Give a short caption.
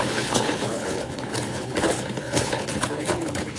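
Foil-lined paper sandwich bag crinkling and rustling as a fried chicken sandwich is pulled out and handled, with faint talk underneath.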